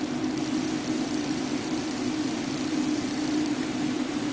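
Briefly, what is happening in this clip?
Steady low hum under a faint even hiss: constant background noise, with no distinct event.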